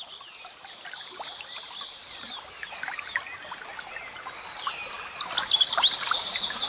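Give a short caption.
Birds calling with repeated high trills, over a steady trickle of running water, fading in from silence.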